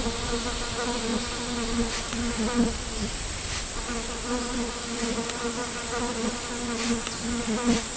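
Flying insect buzzing: a wavering wingbeat hum that drops out for a moment about three seconds in and then comes back, over a thin steady high tone.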